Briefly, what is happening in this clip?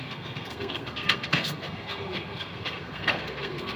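Metal tongs and a steel blade clinking, tapping and scraping on a steel shawarma tray as shaved chicken is chopped and turned: irregular sharp clicks.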